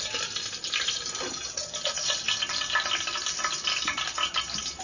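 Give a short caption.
Hot cooking oil crackling and sizzling in a rice cooker's inner pot, with onion frying in it: a steady hiss full of small, quick pops.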